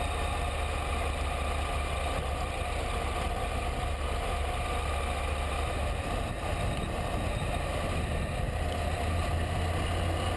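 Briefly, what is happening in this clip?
Honda NC700X's 670 cc parallel-twin engine running steadily as the motorcycle rides along, recorded on the bike with wind noise over the microphones.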